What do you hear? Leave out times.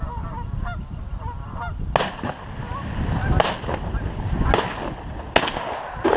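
A flock of geese honking, with wind buffeting the microphone.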